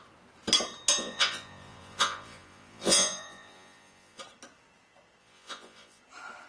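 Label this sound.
tire iron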